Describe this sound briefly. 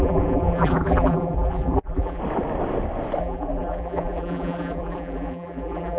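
Breaking surf rushing around an action camera, with wind buffeting its microphone.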